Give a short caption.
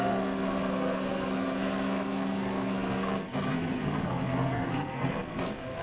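Mud-bog truck on tractor tires, its engine running hard through a deep mud pit. The pitch rises and falls.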